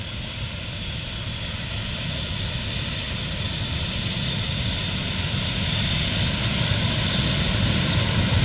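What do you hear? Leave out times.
Jet engines of a US Air Force B-52H Stratofortress bomber (eight turbofans) at takeoff power.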